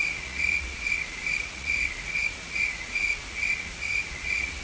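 A cricket chirping: evenly spaced short, high chirps, a little over two a second.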